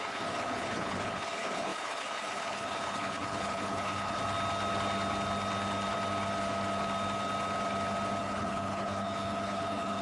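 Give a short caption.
Helicopter turbine engines and rotors running, heard from inside the cabin at the open door, with a steady high whine.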